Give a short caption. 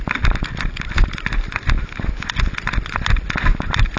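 Dog sled gliding over deep fresh powder, its runners hissing steadily through the snow.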